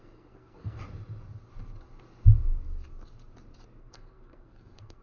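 Sports cards being handled over a tabletop, with soft knocks and light rustling; the loudest is a single dull thump about two seconds in.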